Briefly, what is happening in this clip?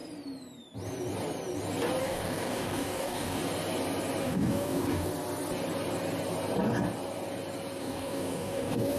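Hoover vacuum cleaner running with a steady hiss and hum as its floor head is pushed over a laminate floor sucking up latex gloves.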